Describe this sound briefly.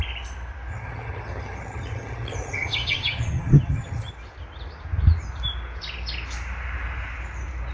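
Songbirds chirping and trilling in short scattered phrases over a steady outdoor hiss. Several low thumps on the microphone are heard.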